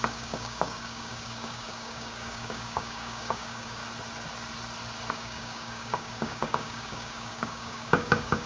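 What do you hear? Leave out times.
Food sizzling in a frying pan while a wooden spoon stirs and scrapes it, with sharp taps of the spoon against the pan and bowl.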